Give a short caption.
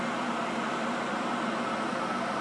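Electric hand dryer blowing continuously: a loud, even rush of air with a steady motor whine over it.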